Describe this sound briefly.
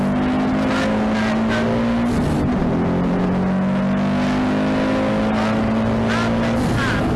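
Rally car engine heard from inside the cabin under hard acceleration.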